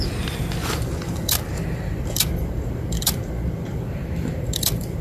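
A handheld fire starter being struck over kindling: four short, sharp scratching clicks roughly a second apart, without the tinder catching, over a low steady background rumble.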